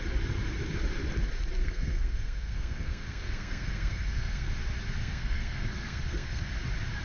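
Water rushing down an enclosed plastic tube water slide as a rider slides through it fast, heard from the rider's body-worn camera: a loud, steady rush with a deep rumble underneath.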